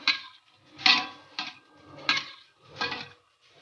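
Metal spatula scraping and clinking against a wire spider strainer and wok while pushing fried peanuts into the strainer to drain them: about six short, faint strokes at uneven intervals.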